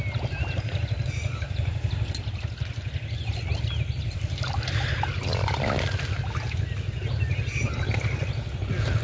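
Hands groping and sloshing in shallow muddy water, with small irregular splashes and trickles and a somewhat bigger splash about five and a half seconds in, over a steady low rumble. A single sharp click comes a little over one and a half seconds in.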